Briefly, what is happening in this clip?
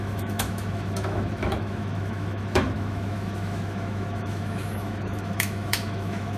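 A chef's knife and lobster shell on a plastic cutting board make sharp clicks and knocks as the lobster is split and handled.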